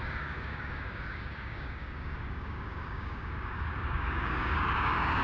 lipperscheid, E421, traffic
At the regional highway E421 on a Saturday evening. The sound of different kind of cars and a motorbike passing by in both directions of the street.
Lipperscheid, E421, Verkehr
Auf der Regionalstraße E421 an einem Samstagabend. Verschiedene Geräusche von Autos und ein Motorrad, die in beide Richtungen der Straße fahren.
Lipperscheid, E421, trafic
Sur la route régionale E421, un samedi soir. Différents bruits d’automobiles et une moto qui passent sur la route dans les deux sens.
Project - Klangraum Our - topographic field recordings, sound objects and social ambiences
Luxembourg, 3 August 2011